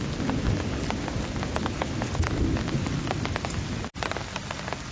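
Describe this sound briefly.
Thunderstorm.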